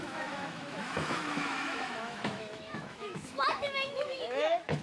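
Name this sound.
children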